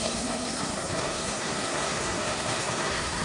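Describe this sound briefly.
DJI FPV quadcopter's motors and propellers whining steadily over a rushing hiss, heard close up from a camera mounted on the drone; the pitch shifts slightly now and then.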